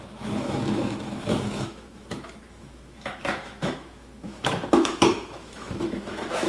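Trading cards and foil pack wrappers being handled: irregular rustling with sharp clicks and taps, a quick run of clicks about four and a half seconds in.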